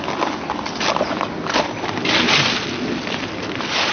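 Irregular soft rustling and crunching, like footsteps and brushing through leaves, with a louder rustle about two seconds in.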